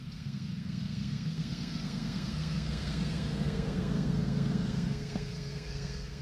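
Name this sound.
vehicle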